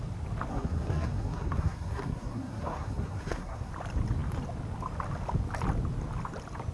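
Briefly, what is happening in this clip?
Kayak paddling.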